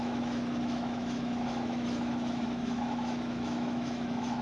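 Metal lathe running, its spindle turning a large faceplate, with a steady motor-and-gear hum that does not change.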